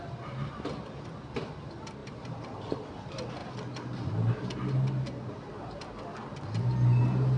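Scattered light plastic clicks and taps from hands handling and refitting the printer's side gear assembly, over a steady low hum that swells about four seconds in and again near the end.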